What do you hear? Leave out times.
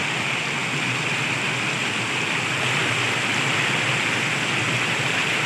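Shallow stream water rushing and splashing over a flat rock bed, a steady rush that grows gradually louder.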